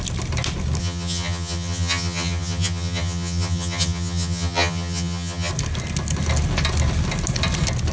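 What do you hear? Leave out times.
Wood fire burning in a fireplace, crackling with scattered sharp pops, a few of them much louder than the rest, over a low steady rumble.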